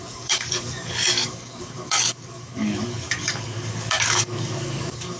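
A metal spoon scraping and clinking against a ceramic plate, scooping cubed cheese off it into a plastic container, as several separate short scrapes and clicks.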